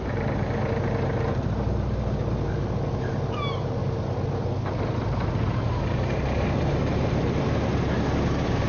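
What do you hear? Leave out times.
Fishing boat's engine running steadily under way.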